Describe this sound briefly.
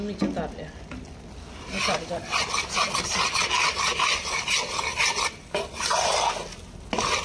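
Metal spoon or spatula stirring and scraping besan as it roasts in ghee in a kadhai, in irregular bursts of strokes, with the ghee sizzling.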